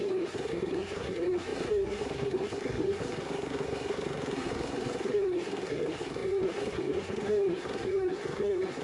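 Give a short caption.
Motorcycle engine revved through an aftermarket exhaust silencer.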